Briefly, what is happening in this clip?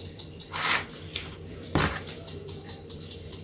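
Hand-held pepper grinder being twisted, giving a long run of small, quick, dry clicks.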